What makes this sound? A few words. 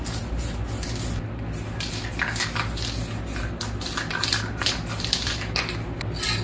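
spray paint can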